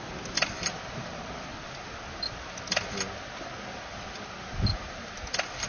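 Three short bursts of sharp clicks about two and a half seconds apart, with a soft low thump about four and a half seconds in.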